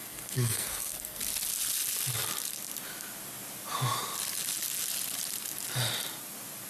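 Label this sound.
gasping breath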